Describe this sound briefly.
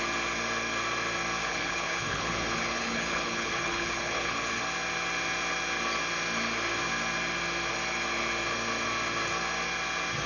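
Syil X3 CNC mill cutting an aluminium part, its spindle running steadily with constant machine whines over the cutting noise.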